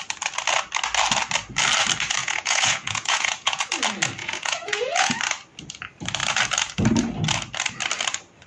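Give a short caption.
Plastic 3x3 puzzle cubes being turned fast one-handed: dense runs of quick clicks and rattles from the layers, with a few short pauses.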